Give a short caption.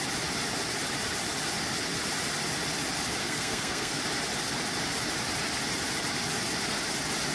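Waterfall cascading over rock close to the microphone: a steady, unbroken rush of falling and churning white water.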